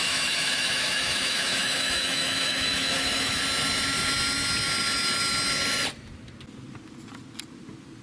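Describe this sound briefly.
Cordless drill driver spinning the screw of a car's factory scissor jack, lowering the car.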